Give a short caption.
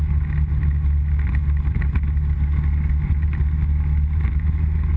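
ATV engine running as it rides along the trail.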